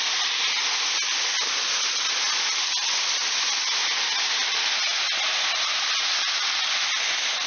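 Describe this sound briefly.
Waterfall cascading over rock: a steady, even rush of falling water.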